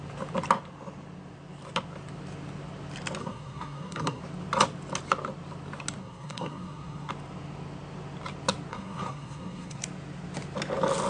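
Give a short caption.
Small plastic clicks and taps from handling a toy figure while pushing a tiny plastic katana into its hand.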